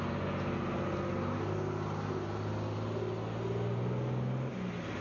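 Fire engines driving past close by, their engines running loud and steady; the engine note rises gradually and then drops near the end as the truck eases off.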